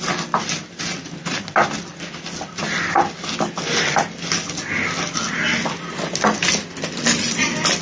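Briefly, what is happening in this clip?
Steel spoon scraping and clinking against a bowl while stirring ground biscuit crumbs and milk into a thick batter, with sharp clicks scattered irregularly.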